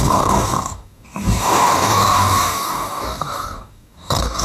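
A man snoring in long drawn breaths. One snore ends about a second in, a longer one follows after a short pause, and another starts near the end.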